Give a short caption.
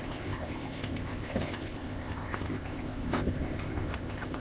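Water circulating in a large reef aquarium: a steady trickling and bubbling with many small crackling splashes, over a low steady hum.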